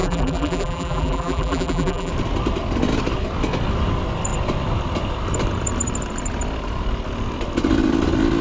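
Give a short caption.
Husqvarna TE250i two-stroke dirt bike engine running under load, its revs rising and falling repeatedly as the throttle is worked.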